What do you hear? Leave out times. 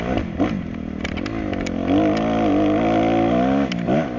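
Off-road dirt bike engine heard from on board, revving up and falling off again and again as the throttle is worked and gears shift through the trail. Scattered knocks and clatter as the bike goes over rough ground.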